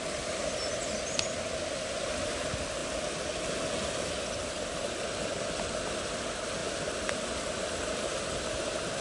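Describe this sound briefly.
Steady rushing of a fast-flowing river, with a few brief soft knocks here and there.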